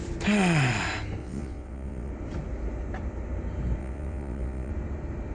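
Inside a moving Volvo lorry's cab: a steady low engine and road rumble. About half a second in, a sudden loud burst of hiss with a tone falling in pitch, over within about a second.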